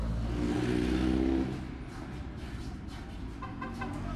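A motor vehicle engine running close by, its sound dropping away after about a second and a half, leaving street traffic noise with a few light clicks near the end.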